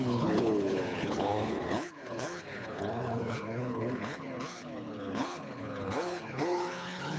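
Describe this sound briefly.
Two-stroke petrol engines of 1/5-scale RC trucks, a King Motor X2 among them, revving up and down over and over as the trucks drive and jump.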